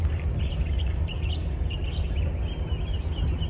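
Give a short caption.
Outdoor ambience: a steady low wind rumble on the microphone.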